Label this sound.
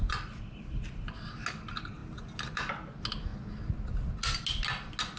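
metal parts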